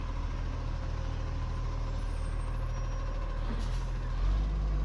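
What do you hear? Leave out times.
Iveco side-loader garbage truck's engine running as it drives up.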